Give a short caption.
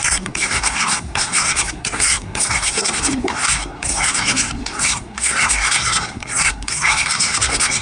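Metal spoon scraping around a ceramic bowl as it stirs a thick mayonnaise sauce, in quick, continuous strokes.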